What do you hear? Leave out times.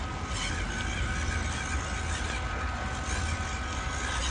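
Small 180-size brushed electric motor and plastic gearbox of a WPL C24-1 1/16-scale RC crawler whining steadily as the truck crawls over mud and leaves, over a low rumble.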